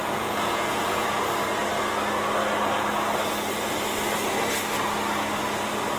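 Pressure washer running and spraying water onto a car: a steady hiss of spray over a steady motor hum, stopping abruptly at the end.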